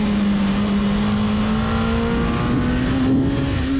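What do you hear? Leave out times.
2002 Suzuki GSX-R1000 K2's inline-four engine running under way.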